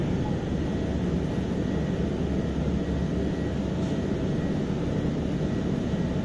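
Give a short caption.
Bus engine and road noise heard from inside the cabin: a steady low rumble with whines that rise and fall in pitch as the bus changes speed.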